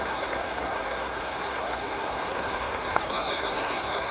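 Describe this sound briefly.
Water gurgling and splashing steadily, like a small stream.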